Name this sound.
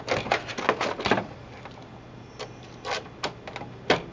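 electric screwdriver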